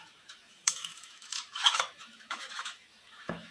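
Scissors snipping through a thermocol (polystyrene foam) plate: a few short, separate cuts, with a soft knock near the end.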